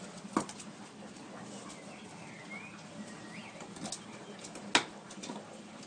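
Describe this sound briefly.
Dog gnawing a chew bone.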